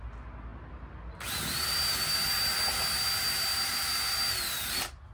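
Cordless drill running at full speed for about three and a half seconds as the bit bores a hole through a thin vinyl (PVC) lattice cap into a scrap block of wood beneath. It makes a steady high whine that begins about a second in and stops suddenly near the end.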